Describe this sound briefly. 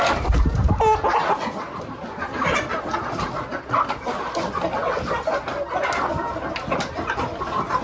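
A flock of domestic chickens clucking continuously in a coop.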